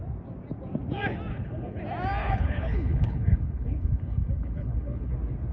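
Players and coaches shouting across an outdoor football pitch: a short call about half a second in and a longer shout around one and a half to two and a half seconds in, with a single sharp click just after. A steady low rumble runs underneath.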